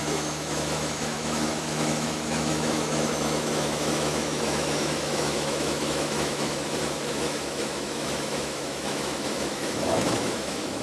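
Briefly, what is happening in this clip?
Twin Pratt & Whitney PT6A turboprops of a DHC-6 Twin Otter heard from inside the cabin on final approach.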